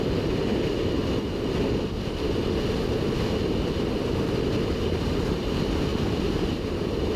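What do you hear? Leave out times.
Motorcycle riding steadily at freeway speed: loud, even wind rush on the helmet-mounted microphone with the bike's engine and road noise underneath.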